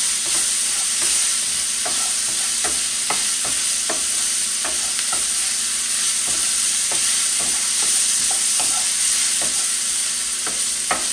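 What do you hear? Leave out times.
A sofrito of chopped onion and peppers sizzling in a frying pan, with a wooden spoon scraping and knocking against the pan as it is stirred. The sizzle is steady, with scattered short clicks from the spoon.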